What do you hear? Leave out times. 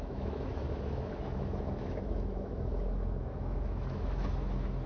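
Steady low rumble of a large ship's engine.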